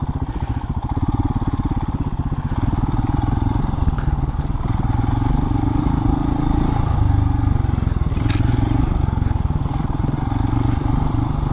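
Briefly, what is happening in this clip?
Royal Enfield Himalayan's single-cylinder engine running at low speed as the bike is ridden slowly through tight off-road corners, its note shifting a little with the throttle.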